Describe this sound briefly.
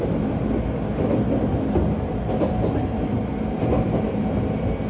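ET127-series electric train running along the line, heard from inside the carriage: steady running noise of the wheels on the rails.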